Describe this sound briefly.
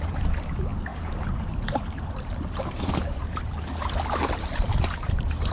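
A hooked trout splashing at the surface in shallow water, in short bursts of splashing. A steady low rumble of wind on the microphone runs underneath.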